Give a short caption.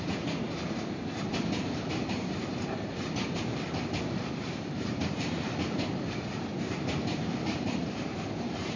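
Steel wheels of a long freight train of bogie tank wagons rolling past close by: a steady rumble with a continuous clickety-clack of wheels over the rail joints.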